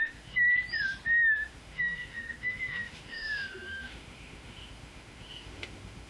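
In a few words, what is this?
whistling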